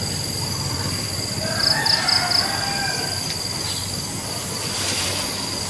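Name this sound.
cricket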